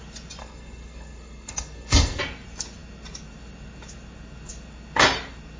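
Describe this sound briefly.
Garlic cloves crushed under the flat of a chef's knife on a wooden cutting board.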